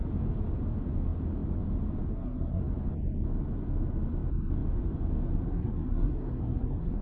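Steady road and engine rumble of a car driving at highway speed, picked up by a dashcam microphone inside the cabin, heavy in the low end.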